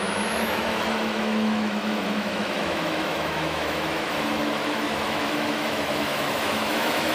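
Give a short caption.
Turbocharged International diesel pulling tractor running hard at full load while pulling the weight sled.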